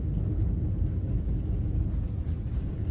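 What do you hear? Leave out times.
Steady low rumble of a car's engine and tyres heard from inside the cabin while driving on a concrete road.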